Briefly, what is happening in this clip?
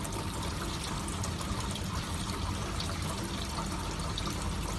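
Water trickling and pouring steadily.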